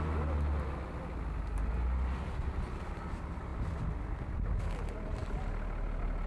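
Engine of a lifted off-road SUV on mud tyres running under load as it drives off through mud. The note is steady for about a second, then dips and turns rougher and less even.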